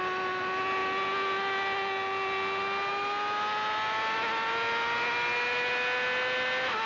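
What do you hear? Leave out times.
2018 Yamaha R6 inline-four with an Akrapovic full-system exhaust running at very high revs under full throttle, its pitch climbing slowly and evenly.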